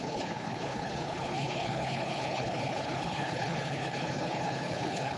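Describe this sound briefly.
Ford F-250 pickup's engine idling steadily with the hood open, running smoothly now that new MAF and oxygen sensors have cured its lean-running codes (P0171/P0174).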